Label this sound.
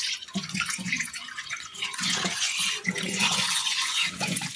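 water tap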